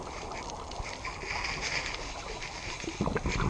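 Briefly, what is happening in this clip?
A scuba diver's regulator breathing, heard through an underwater camera housing.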